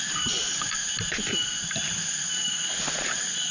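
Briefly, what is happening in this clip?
Steady high chirring of an insect chorus, with a few short sharp clicks or snaps.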